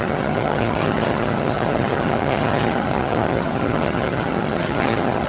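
Tram running along its track, heard from inside the passenger car: a steady rumble of wheels on rails with a few faint clicks.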